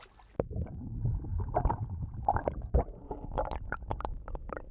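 Underwater sound of a stream heard by a submerged action camera: a muffled low rumble with gurgling and many sharp clicks and knocks, starting abruptly about half a second in as the camera goes under.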